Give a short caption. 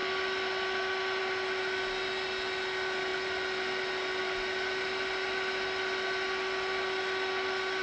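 Small handheld hot-air heat gun running steadily, a fan noise with a steady whine, blowing hot air onto a phone's screen to soften the glue under the display.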